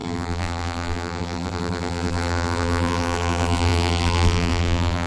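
A small truck and a car driving past close by, engine and tyre noise growing steadily louder, loudest about three and a half to four and a half seconds in.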